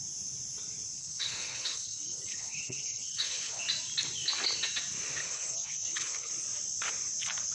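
Steady high-pitched insect chorus of crickets or cicadas in mountain forest, with scattered short clicks and rustles that are thickest about three and a half to four and a half seconds in.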